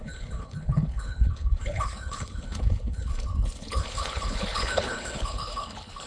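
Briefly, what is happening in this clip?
A goat herd crowding and drinking at water basins, with small bells on the animals clinking and ringing on and off throughout.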